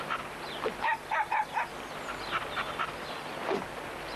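Birds calling outdoors: scattered short calls, with a quick run of four louder, harsher calls about a second in.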